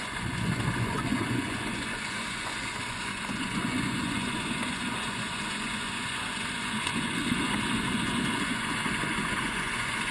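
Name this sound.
scuba bubbles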